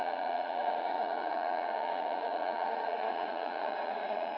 Sound effects > Vehicles
tram driving by2
Sound of a a tram drive by in Hervanta in December. Captured with the built-in microphone of the OnePlus Nord 4.
field-recording, track, traffic, tram